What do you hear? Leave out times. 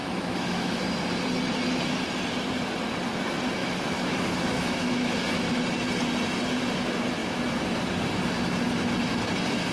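ÖBB regional train of double-deck CityShuttle coaches and bicycle-transport wagons rolling past: a steady rumble of wheels on rail with a steady hum.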